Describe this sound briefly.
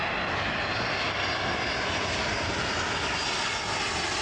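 A jet airliner passes overhead at the airport.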